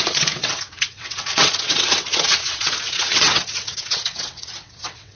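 Clear plastic shrink-wrap being peeled and crinkled off a CD jewel case: a dense, irregular crackling rustle that stops shortly before the end.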